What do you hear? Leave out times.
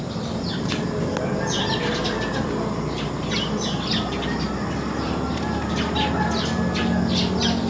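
Small birds chirping: many short, high chirps.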